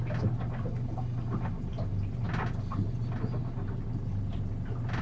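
Steady low hum with scattered light clicks and rustles, the clearest about two and four and a half seconds in.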